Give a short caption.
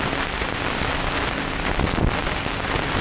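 Steady crackling hiss of an old-film effect, dotted with scattered pops and clicks.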